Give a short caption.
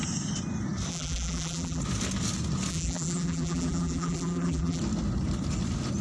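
Steady low rumble of an airliner's engines and airflow, heard from inside the passenger cabin as the plane taxis.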